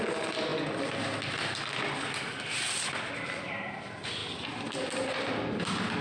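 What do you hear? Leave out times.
Indistinct background voices with scattered sharp clicks and taps, like objects being handled and set down in a room.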